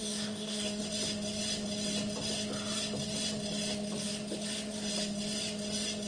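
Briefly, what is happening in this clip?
Electric treadmill running at a steady speed: an even motor hum with a fast, regular ticking from the moving belt.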